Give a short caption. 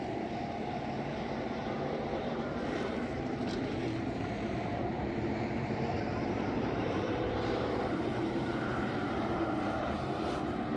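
Several USRA dirt-track stock cars' V8 engines running on the track at once, a loud, steady engine drone with no break.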